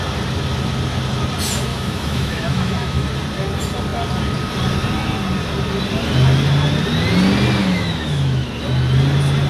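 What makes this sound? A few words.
bus engine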